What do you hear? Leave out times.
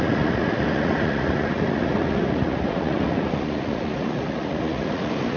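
Steady road and engine noise of a car being driven, heard from inside the cabin.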